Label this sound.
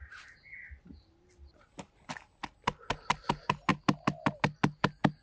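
knife chopping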